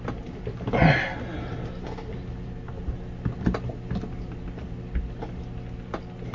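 Small clicks and taps of fingers handling a plastic box-fan housing and pressing its wires into their clips, with a brief scrape about half a second in, over a faint steady hum.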